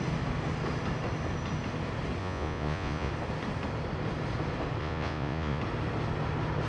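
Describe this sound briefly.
Diesel-hauled freight train passing, a DF200 diesel locomotive with its wagons.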